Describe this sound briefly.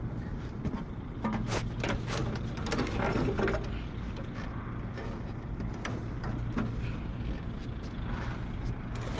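Scattered metal clanks and knocks as an air-conditioner's rotary compressor is handled and worked free of its mounting base, over a steady low hum.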